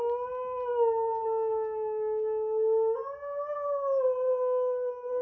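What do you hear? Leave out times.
Husky-malamute mix howling in displeasure: three long, wavering howls with short breaks for breath.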